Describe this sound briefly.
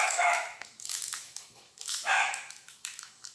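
A dog barking.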